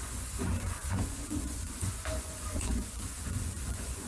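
Scattered faint clicks from a computer mouse as the document is scrolled, over a steady low room rumble.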